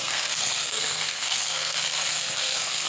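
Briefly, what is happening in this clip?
Oil sizzling steadily as raw banana pieces and potato cubes shallow-fry in a kadai, with a few faint ticks.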